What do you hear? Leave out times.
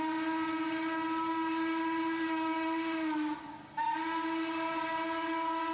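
Ex-Tremont & Gulf #30's steam hooter whistle blowing three long blasts with brief breaks between them as the locomotive approaches.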